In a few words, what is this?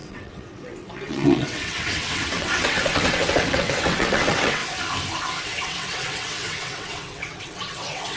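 hand dryer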